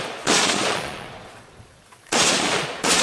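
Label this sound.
rifle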